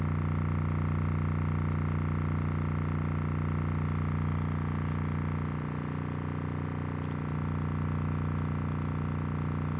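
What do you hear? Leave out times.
Aiwa oval midbass speaker driver playing free air, its cone moving hard on a 30 Hz bass tone, heard as a steady low drone with stacked overtones.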